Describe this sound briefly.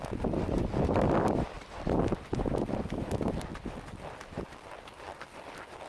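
Wind buffeting the microphone in uneven gusts over the footfalls of a quarter horse walking on a dry dirt trail, with a string of light clicks from the hooves.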